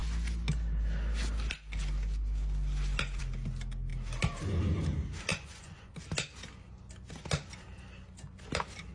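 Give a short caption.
Horse hoof being trimmed with farrier's tools: irregular sharp snips and clicks as the horn is cut, over a low steady hum.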